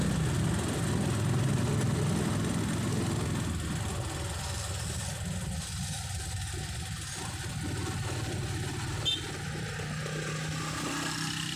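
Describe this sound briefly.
Road traffic heard from a moving vehicle.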